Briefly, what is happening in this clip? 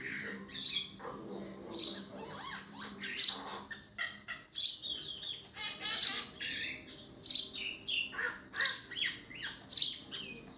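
Common myna (brown myna) calling in a varied, rambling run of chirps, whistles and harsh squawks.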